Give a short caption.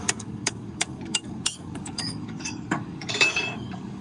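Hand tools working a truck's steel leaf spring pack.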